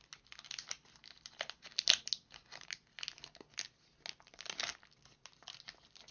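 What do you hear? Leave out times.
Foil wrapper of a Pokémon card booster pack being torn open by hand: irregular crinkling and tearing crackles.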